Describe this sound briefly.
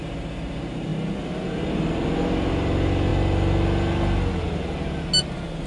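Subaru Impreza's 2.0-litre flat-four (boxer) engine heard from inside the cabin: a few clicks.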